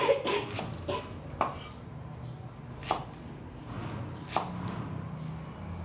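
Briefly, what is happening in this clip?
A cleaver chopping green stalks on a thick wooden chopping board: sharp knocks of the blade meeting the board, coming unevenly.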